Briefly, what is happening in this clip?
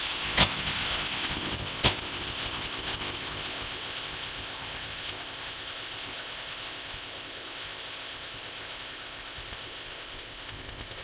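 Motorboat's outboard engine running at speed under heavy wind rumble and rushing water, with several sharp thumps at irregular moments.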